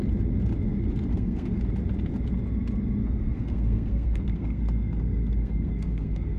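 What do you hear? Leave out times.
Cabin noise inside a jet airliner rolling on the runway.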